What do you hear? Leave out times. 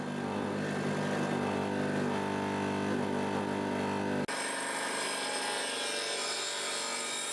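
Bench grinder running while a piece of steel saw blade is held against the spinning wheel and ground, a steady motor hum under a rasping grind.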